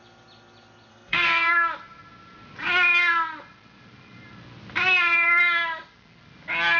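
A cat meowing four times in drawn-out calls, each under a second long, the pitch dropping at the end of each.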